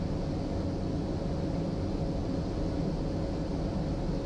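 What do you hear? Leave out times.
Cessna 208B Caravan's Pratt & Whitney PT6 turboprop engine and propeller droning steadily in the cockpit on final approach.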